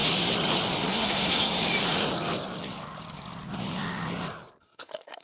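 Wood-Mizer LT15 Go band sawmill running, its band blade cutting pine, with a steady hum under loud hissing noise. The noise eases about two and a half seconds in and the mill stops abruptly about four and a half seconds in, followed by a few light knocks.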